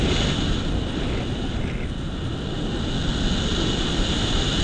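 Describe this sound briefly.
Wind rushing over the camera microphone in paragliding flight.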